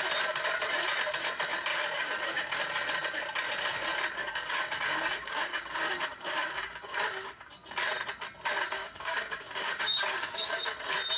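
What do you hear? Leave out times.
Hand-crank cable winch on a chicken barn wall being cranked to move the tarp curtain, its ratchet clicking rapidly over a steady whine.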